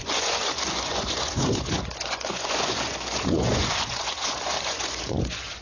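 Plastic bags around squishy toys crinkling and crackling as they are handled and pushed into a cardboard box, with four dull low bumps spread through it.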